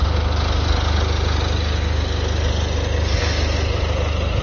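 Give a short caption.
Steady low rumble of an engine running, with a light even hiss over it.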